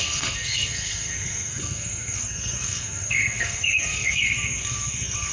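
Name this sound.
rooster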